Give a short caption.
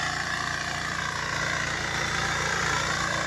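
12 HP Kama single-cylinder diesel engine of a walk-behind power weeder running steadily under load as its rotary tines churn soil.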